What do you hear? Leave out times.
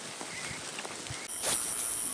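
Footsteps and rustling through grass as a hog carcass is dragged.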